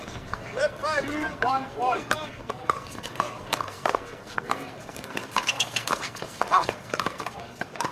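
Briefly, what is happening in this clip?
Sharp pops of pickleball paddles striking a hard plastic ball, many of them at irregular times, from this and neighbouring courts.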